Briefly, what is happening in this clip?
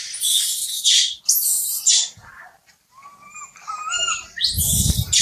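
Young macaque crying: high, whistling calls that rise and fall, broken by a few short harsh rushes of noise.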